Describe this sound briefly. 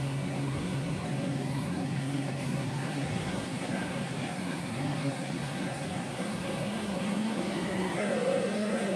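Steady drone and hum of a stationary C151 train's air-conditioning and on-board equipment while it stands at a station with its doors open.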